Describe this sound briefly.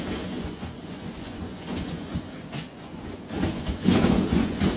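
Many hollow plastic ball-pit balls clattering and rattling as a golden retriever digs and dives through a pool full of them.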